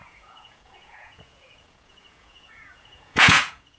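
Pneumatic air stapler firing once about three and a half seconds in: a single sharp double snap as it drives a staple through the grille cloth into the wooden frame.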